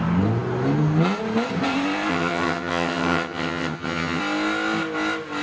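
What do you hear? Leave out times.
A tuned car's engine revs hard with its tyres spinning and squealing, the revs swinging up and down, cut through with many sharp cracks.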